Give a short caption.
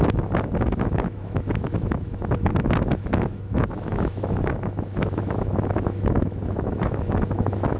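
Small motorboat under way in choppy sea: strong wind buffeting the microphone in irregular gusts over the steady low drone of the boat's engine, with waves washing against the hull.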